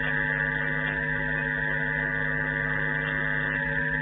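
Steady electrical mains hum with a higher buzz, several constant tones that do not change.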